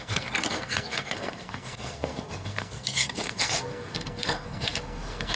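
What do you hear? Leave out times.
Socket ratchet clicking in uneven runs as wheel bolts are tightened, among knocks and clatter of hand tools.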